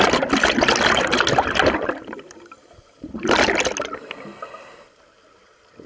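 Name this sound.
scuba regulator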